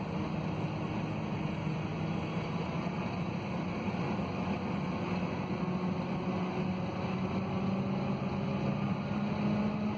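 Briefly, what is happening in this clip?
Scania DC9 five-cylinder diesel engine of a Scania K230UB city bus running, heard inside the passenger cabin as a steady low drone.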